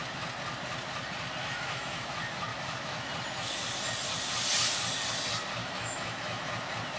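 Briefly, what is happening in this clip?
Diesel-electric locomotive hauling a passenger train slowly past, its engine giving a steady low drone.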